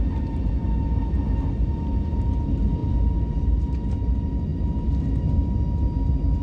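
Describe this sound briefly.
Jet airliner engines heard from inside the cabin while taxiing: a steady low rumble.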